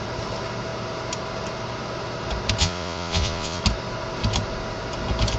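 Computer keyboard typing: a quick run of separate key clicks, starting about two and a half seconds in and going on to near the end.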